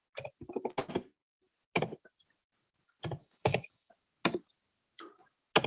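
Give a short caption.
Computer keyboard typing heard over a video call.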